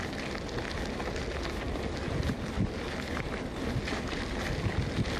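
Mountain bike rolling on a dirt and gravel track: steady wind rush on the microphone mixed with tyre crunch and many small scattered clicks and knocks.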